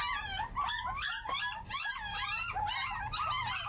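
Several young, still-nursing puppies whining and crying at once, a steady run of overlapping high-pitched cries rising and falling: hungry pups waiting to be fed.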